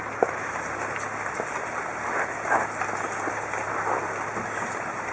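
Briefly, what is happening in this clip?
Samoyed dog eating wet meat chunks from a plastic bowl: irregular chewing smacks, slurps and small clicks throughout.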